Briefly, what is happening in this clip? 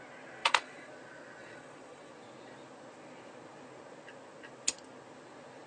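A handheld lighter being clicked to light.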